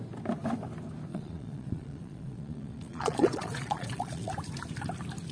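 A hand rummaging through a crate of plastic toy animals thickly coated in wet mud: soft wet squelches and light clicks of plastic on plastic, a few early on and busier in the second half.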